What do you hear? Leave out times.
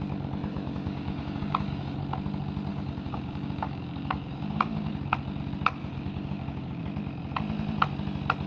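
Two-stroke chainsaw idling.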